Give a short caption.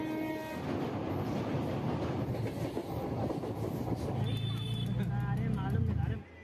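A passenger train running at speed, heard from inside the carriage at an open window: a steady rumble and rattle of wheels on the track.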